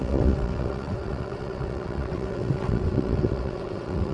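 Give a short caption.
Huddig 1260C City backhoe loader's diesel engine running steadily with its hydraulics working the backhoe arm, a steady hum holding under the engine noise. Wind buffets the microphone.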